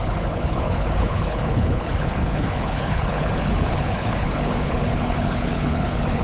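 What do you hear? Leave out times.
1959 Massey Ferguson 65's 3.3-litre four-cylinder diesel engine running steadily under load while pulling a two-furrow reversible plough through the soil.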